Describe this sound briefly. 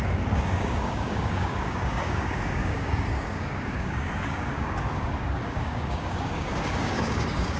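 City street traffic.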